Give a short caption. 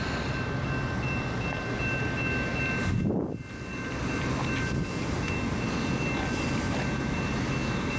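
Freight train cars rolling past at close range: a steady rumble and rattle of wheels on the rails.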